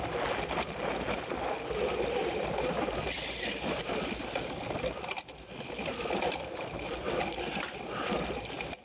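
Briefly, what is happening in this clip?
Cyclocross bike ridden fast over a dirt course, heard close up: knobby tyres on dirt and the chain and frame rattling over bumps, with wind buffeting the microphone.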